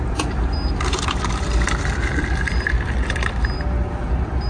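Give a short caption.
Tea pouring from a cup-vending dispenser into a paper cup after a button click.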